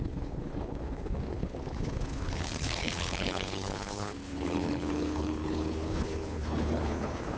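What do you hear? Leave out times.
Motorcycle engine running and revving under way, heard across several cut-together clips.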